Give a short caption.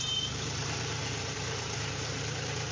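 John Deere 5036D tractor's three-cylinder diesel engine running steadily as it drives along, heard close from the driver's seat, towing a thresher.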